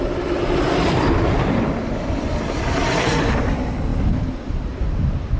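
Wind rushing over the microphone of a mountain biker's onboard camera, over a steady low rumble of the bike rolling along the trail; the rush swells twice, about one and three seconds in.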